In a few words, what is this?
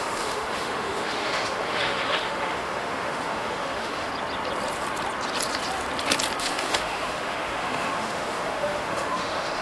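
machine hum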